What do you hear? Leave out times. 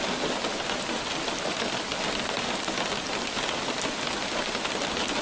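Steady rain: a soft, even hiss with scattered faint drop ticks.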